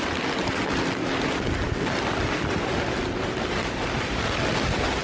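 Steady rushing handling noise from the camera's microphone rubbing against clothing while the camera is carried, with a faint knock about two and a half seconds in.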